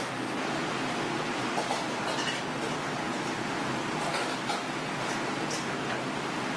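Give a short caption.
Busy restaurant kitchen noise: a steady loud rush with scattered clinks and knocks of utensils.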